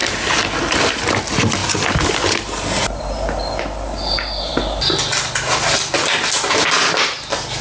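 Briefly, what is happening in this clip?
Clear plastic packaging bags crinkling and rustling as they are handled, in several bursts of crackling with quieter gaps between.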